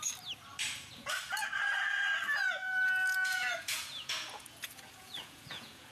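A rooster crowing once, a long drawn-out call of about two seconds starting about one and a half seconds in. A few short clinks sound before and after it.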